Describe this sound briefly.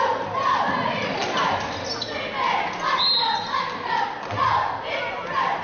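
A basketball game in a large gym: the ball bouncing on the hardwood court.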